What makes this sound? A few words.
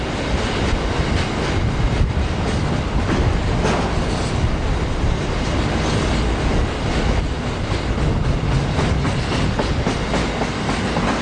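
train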